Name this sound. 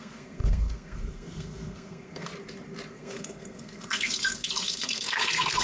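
liquid pouring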